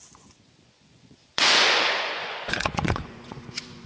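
A single gunshot about one and a half seconds in, loud and sudden, its echo dying away over about a second, followed by scattered clicks and crackles.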